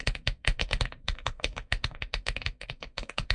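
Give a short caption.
Aula F75 Pro mechanical keyboard with Leobog Reaper linear switches and PBT OEM-profile keycaps, typed on fast and continuously.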